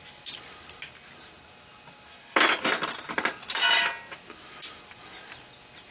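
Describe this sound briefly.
Metal hand tools clinking and clattering against the metal of a Tecumseh small engine and a stainless steel drip pan, in several irregular bursts with quiet gaps between.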